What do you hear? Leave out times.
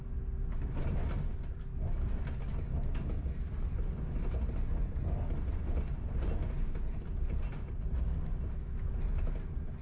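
Interior of a moving double-decker bus: a steady low engine and road rumble with a constant hum, while the bus body and fittings rattle and creak in frequent short clicks and knocks.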